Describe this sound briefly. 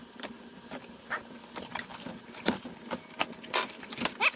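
Cardboard box being slit open with a box cutter, its flaps pulled back, and a plastic bag lifted out: a run of small scrapes, taps and crinkles.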